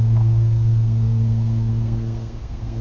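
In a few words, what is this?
hum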